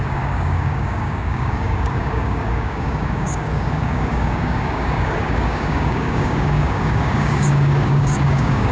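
Steady low rumble of road traffic on the bridge overhead, swelling about eight seconds in as a heavier vehicle passes.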